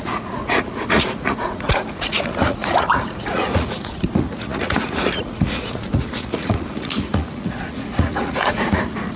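German Shepherd panting close up, with irregular soft clicks and knocks throughout.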